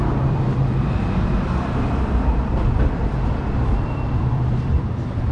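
City street traffic, with a vehicle's engine running close by as a steady low hum over the general road rumble; the hum weakens towards the end.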